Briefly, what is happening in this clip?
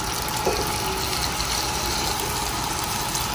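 Steady sizzling hiss from food cooking in the table's hot pot and on its grill plate.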